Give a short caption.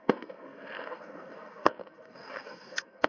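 Fireworks display going off in the sky.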